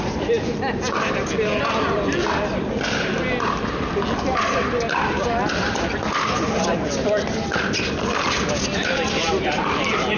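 Pickleball paddles striking a plastic pickleball during a rally: sharp pops, the loudest about half a second in and just after seven seconds, over indistinct voices.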